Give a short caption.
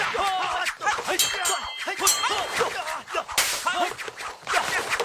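Staged sword fight with rapid blows and clashes.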